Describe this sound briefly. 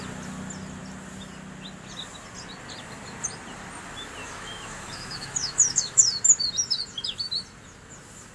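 Small green caged songbird twittering.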